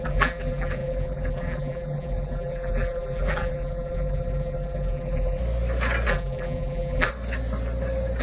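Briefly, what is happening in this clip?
Hitachi ZX110 excavator's diesel engine running steadily under load, with a constant tone over the drone, as the bucket works the grassy bank; frequent sharp knocks and clanks of metal break in throughout.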